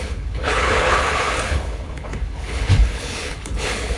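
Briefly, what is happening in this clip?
A man breathing hard as he works through bench dips.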